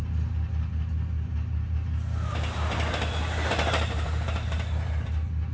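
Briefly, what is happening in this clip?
Steady low rumble of a moving passenger train heard from inside the carriage.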